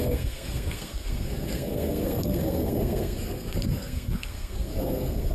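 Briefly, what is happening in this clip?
Low, muffled rumbling noise, with indistinct voices.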